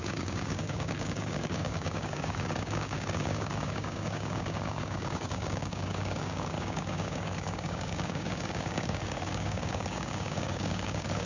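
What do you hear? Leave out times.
Supercharged nitromethane V8 of an NHRA Funny Car running at idle: a loud, fast, steady rattle of firing strokes.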